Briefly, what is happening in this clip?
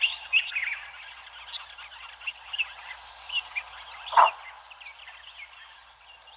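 Wild birds chirping and calling in a busy chorus.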